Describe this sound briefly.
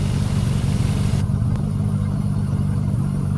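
Several large adventure motorcycles riding slowly on a dirt road: a steady low engine drone.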